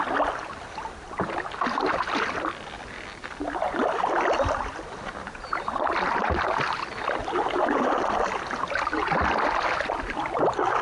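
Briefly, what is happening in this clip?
Kayak paddle strokes.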